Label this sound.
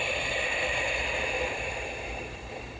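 breathing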